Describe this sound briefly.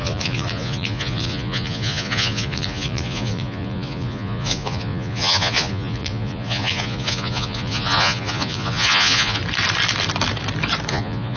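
Foil wrapper of a Pokémon booster pack being torn open and crinkled in the hands, a run of small crackles with a few louder crinkling stretches.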